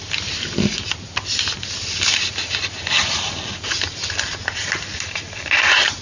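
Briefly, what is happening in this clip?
A sheet of origami paper being folded and creased by hand: irregular short rustles and crinkles as the paper is turned over and the folds are pressed flat.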